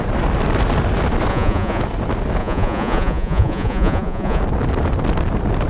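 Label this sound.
passing train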